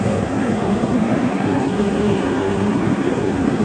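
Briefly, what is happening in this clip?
Blaw-Knox asphalt paver's diesel engine running steadily while the machine is paving, a loud continuous drone with a low hum.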